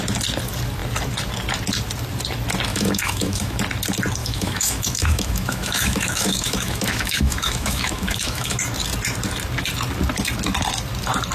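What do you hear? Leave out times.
Close-miked chewing and biting of dry, chewy rabbit meat, with many short irregular mouth clicks and crackles as the meat is torn apart by hand and eaten.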